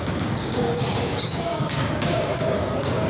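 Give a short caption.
Basketballs being dribbled on a hardwood gym floor, repeated bounces echoing in a large hall, with short high squeaks from sneakers on the court.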